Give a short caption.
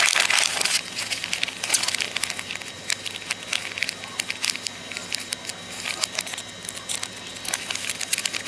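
Origami paper crane being handled and unfolded: irregular paper crinkles and rustles, with several louder bursts of crinkling, over a faint steady hum.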